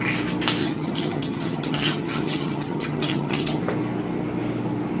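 A steady low hum with a few faint, light clicks of something being handled.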